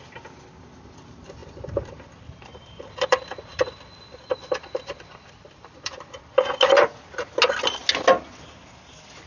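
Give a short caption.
A 10mm ratcheting wrench clicking in quick runs as the coolant reservoir bracket bolts are worked loose, in two spells with a pause between them.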